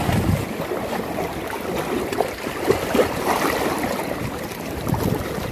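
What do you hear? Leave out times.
Sea water lapping and splashing at a rocky shoreline, with wind buffeting the microphone.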